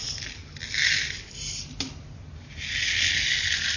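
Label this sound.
plastic film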